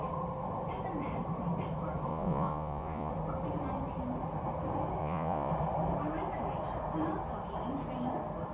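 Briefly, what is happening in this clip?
Jakarta MRT train running, heard from inside the passenger car: a steady rumble from the wheels and running gear.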